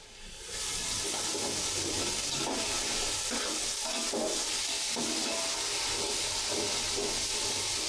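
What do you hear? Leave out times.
Peas, carrots and onion sizzling as they fry in hot oil in an aluminium pot, with a metal slotted spatula scraping and clinking against the pot as they are stirred.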